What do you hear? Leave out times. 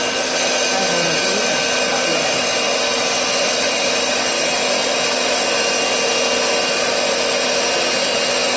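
Asada Pro 25 bolt-threading machine running, its die head turning on a round steel bar with cutting oil: a steady mechanical whine over a hiss.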